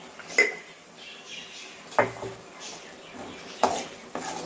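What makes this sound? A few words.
spoon in pan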